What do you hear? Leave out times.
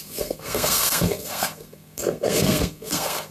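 Hands opening a cardboard Blue Yeti microphone box: fingers pick and scratch at the top flap and tear at the packaging, in irregular short scrapes and crackles, with louder bursts now and then.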